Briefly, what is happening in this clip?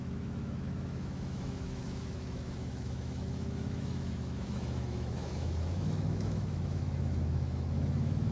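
Toyota Land Cruiser 79's 4.5-litre V8 turbodiesel running under load as it drives through a flooded stream, with water sloshing and splashing against the vehicle.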